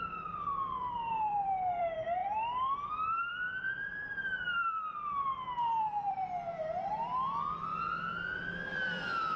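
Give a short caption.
Siren on a fire department's Ford F-450 brush truck wailing as it responds.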